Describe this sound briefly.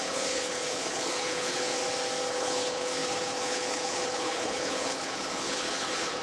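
Okuma MC-50A CNC vertical machining center running: a steady mechanical hum with several whining tones.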